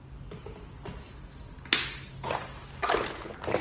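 A trigger spray bottle of cleaner being sprayed in several short hissing bursts about half a second apart, the first and sharpest about two seconds in.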